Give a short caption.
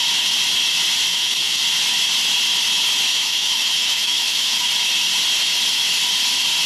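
Large band sawmill running and sawing through a walnut log: a loud, steady machine noise with a high whine and hiss that holds level throughout.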